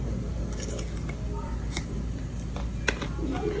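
A brand-new jar being opened by hand: a few sharp clicks and taps spread over the four seconds, over faint room noise.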